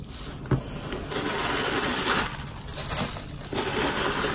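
A leather drawstring bucket bag being handled as its chain drawstring is loosened and the top pulled open: leather rustling with light clinks of metal chain. A sharp click comes about three-quarters of a second in.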